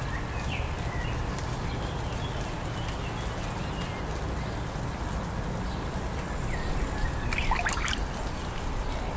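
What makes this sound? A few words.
bird ambience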